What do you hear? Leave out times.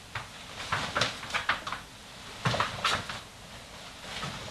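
Footsteps on a wooden floor: a few irregular knocks and scuffs, some closely paired, with quieter stretches between.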